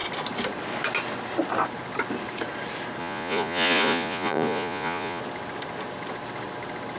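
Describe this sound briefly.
Small scattered metal clicks and taps as a washer and nut are fitted onto a voltage regulator's mounting screw and a nut driver is set on the nut.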